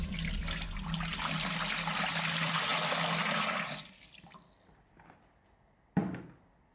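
A stream of tap water splashing onto the bottom of an empty glass aquarium, stopping abruptly about four seconds in. A few faint drips follow, and one sharp knock sounds near the end.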